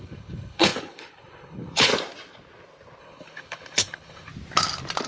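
Two shotgun shots about a second apart, the second the louder, followed by a few quieter sharp clicks and knocks.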